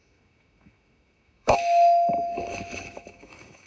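A single air rifle shot: one sharp crack about halfway through, followed by a ringing tone and scattered small ticks that fade away over about two seconds.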